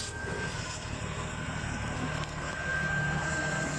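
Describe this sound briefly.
Toyota Land Cruiser 4x4 engine running under load as the vehicle crawls up a steep dirt bank.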